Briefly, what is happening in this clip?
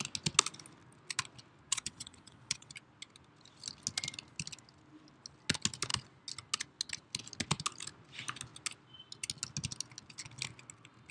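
Computer keyboard typing.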